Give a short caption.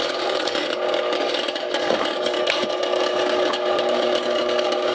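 A drill press running steadily with a constant motor hum while its twist bit bores hole after hole through three-quarter-inch plywood, adding a rough scraping of wood being cut. The press is powered through an inverter from an ultracapacitor pack.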